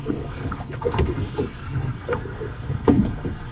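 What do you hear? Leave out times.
Boat noise while drifting: water against a fishing boat's hull over a low steady hum, with scattered knocks and clicks from handling gear as a fish is reeled in and lifted aboard.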